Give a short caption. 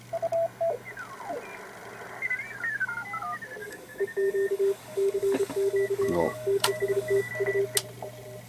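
ICOM IC730 HF transceiver receiving Morse code (CW) signals on the 40 m band.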